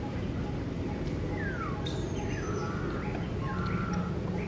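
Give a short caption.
Several short, high chirping calls.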